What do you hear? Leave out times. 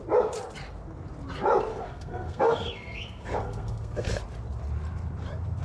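A dog barking repeatedly in irregular bursts of one to several barks.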